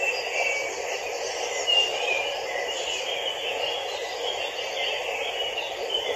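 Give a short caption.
Steady rush of river water, with small birds chirping again and again throughout.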